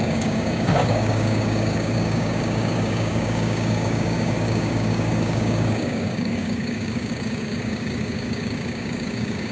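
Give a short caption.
JCB 3CX backhoe loader's diesel engine rising and falling under hydraulic load as the backhoe bucket breaks up a concrete wall, with repeated cracks and scrapes of concrete.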